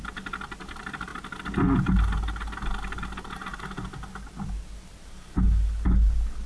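A fast, even mechanical ticking that fades out about four and a half seconds in. Low thumps of wind buffeting the microphone come about one and a half seconds in and twice near the end, and are the loudest sounds.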